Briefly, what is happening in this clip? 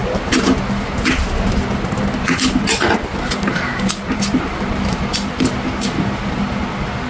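Knife cutting notches into the rind of a watermelon on a wooden chopping board.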